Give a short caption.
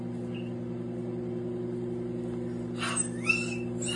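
Microwave oven running with its steady electrical hum.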